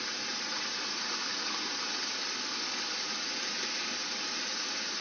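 Steady whirr of a drilling machine's spindle running while a 3.2 mm drill bit cuts into a metal shaft, drilling the tapping hole for an M4 thread.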